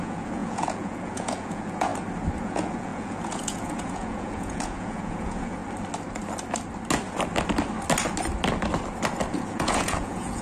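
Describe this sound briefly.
Dry gray clay lumps crunching and crackling as a spoon crushes them in a plastic plate.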